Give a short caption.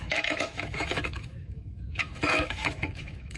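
Steel sockets and tools clinking and rattling as they are picked through in a socket-set case, in a string of separate clinks.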